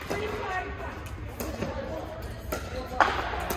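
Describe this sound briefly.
Pickleball paddles hitting a hard plastic ball during rallies.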